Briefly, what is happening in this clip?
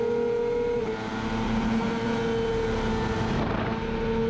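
Kawasaki ZX-6R inline-four race engine at full throttle, holding a steady high pitch in top gear.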